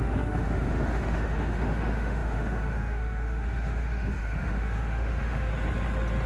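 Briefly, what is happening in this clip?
Heavy diesel earthmoving machinery running steadily.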